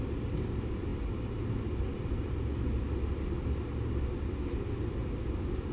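Steady low rumble of background noise in a large sports hall, with no distinct ball hits or other events.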